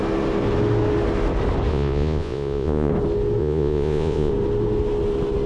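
Motorboat under way at cruising speed: a steady engine drone over a continuous rush of wind and water.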